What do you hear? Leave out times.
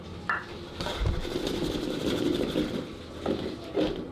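Small cut pieces of fuchka dough tossed in a metal bowl to coat them with refined oil, the pieces rattling and thudding back against the bowl.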